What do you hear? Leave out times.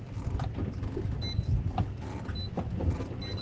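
Boat engine idling at dead-slow speed, a steady low hum, with scattered light knocks and a few short high-pitched chirps over it.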